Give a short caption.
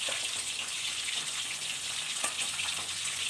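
Whole cá mè dinh fish shallow-frying in hot oil in a wok: a steady sizzle and crackle.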